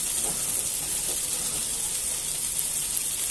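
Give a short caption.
A frying pan of eggs over tomato and peppers sizzling gently and steadily on the hob.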